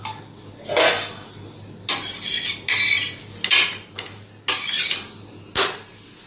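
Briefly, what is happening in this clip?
Metal spatula scraping and knocking against a tawa as a methi paratha is turned.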